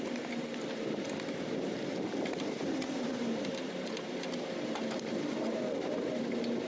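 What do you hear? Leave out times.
Steel tire irons clicking and scraping against the steel wheel rim as a tractor tire bead is pried over it, a scatter of sharp metal clicks over a steady, wavering low hum.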